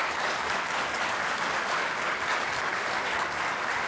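Audience applauding: a steady, dense clapping of many hands at the close of a talk.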